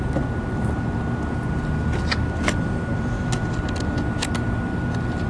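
Scattered light clicks and taps as a skateboard truck's hanger and baseplate are handled and fitted together by hand, over a steady low hum and a faint constant high tone.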